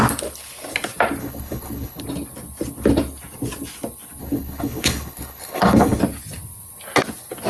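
Irregular sharp clicks and knocks of a plastic cover being worked loose from a Mercedes W202 mono-wiper linkage assembly, with a small cluster of them about five and a half seconds in.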